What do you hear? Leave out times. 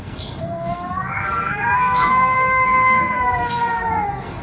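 Domestic cats in a standoff, yowling: about five long, wavering wails that rise and fall in pitch, an angry threat call. A faint high whine and soft ticking run underneath.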